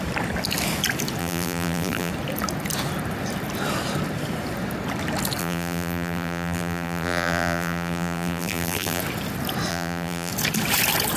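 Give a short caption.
Kayak paddling on calm river water: paddle strokes swishing and water trickling and dripping, with scattered sharp clicks and knocks.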